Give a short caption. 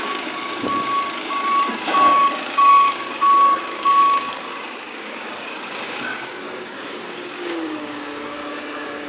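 Garbage truck working a bin lift.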